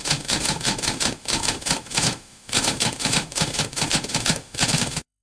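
Typewriter keys clacking in a rapid, irregular run, with a brief pause midway, then stopping suddenly near the end.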